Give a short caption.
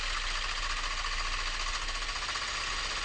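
Go-kart engine running at speed.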